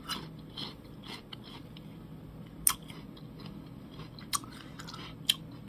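Mouth chewing crisp raw Korean (Naju) pear close to the microphone, with scattered crunches, the sharpest about three seconds in.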